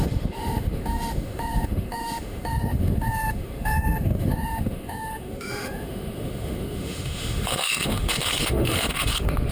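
Paragliding variometer beeping about twice a second at a steady pitch, the sign that the glider is climbing, over steady wind noise. The beeping stops about five and a half seconds in, and near the end loud rustling and knocks take over.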